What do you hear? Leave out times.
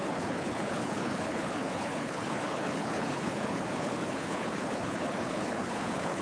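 Floodwater pouring through a dam and churning into whitewater rapids: a steady, unbroken rush of water.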